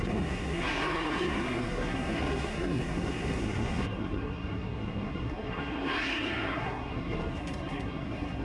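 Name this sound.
train horn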